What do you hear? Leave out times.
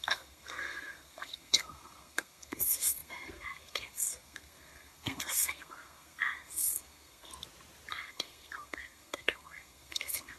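Close-miked soft whispering broken up by sharp wet mouth clicks and lip smacks.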